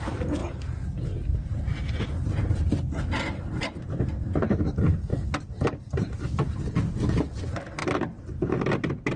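Plastic under-engine splash shield being worked loose and pulled down by hand, giving an irregular string of clicks, knocks and scrapes.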